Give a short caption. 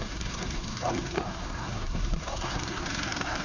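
A small engine running steadily at constant speed, a continuous low drone.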